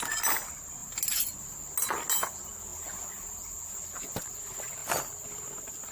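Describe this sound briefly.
Small steel valve parts (shims, spring and plug from a hydraulic control valve's reducing valve) clicking and clinking as they are handled and set down on a wooden workbench: a dozen or so sharp knocks at uneven intervals, over a steady high-pitched whine.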